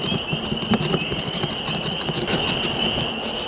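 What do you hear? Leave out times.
A wooden-handled fillet knife slicing and scraping through small panfish fillets on a wooden table.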